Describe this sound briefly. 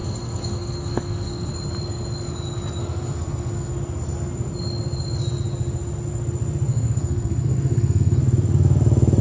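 Insects trilling steadily at a high pitch over a low rumble of traffic.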